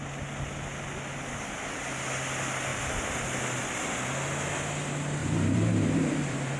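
Suzuki DF70 four-stroke outboard on a small cabin motorboat running flat out and planing past close by. Its steady drone grows louder and is loudest about six seconds in. A rushing hiss of water from the hull and wake runs throughout.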